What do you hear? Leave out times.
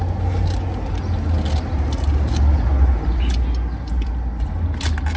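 A steady low rumble with a few soft clicks and crackles of food being handled and chewed.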